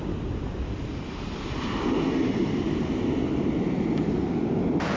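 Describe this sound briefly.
Ocean surf breaking and washing up the beach, with wind on the microphone. Its hiss brightens and dulls abruptly a few times.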